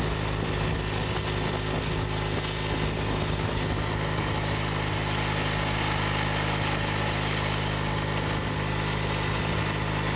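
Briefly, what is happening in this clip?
Kubota's engine running at a steady speed as it drives along, its note holding even throughout.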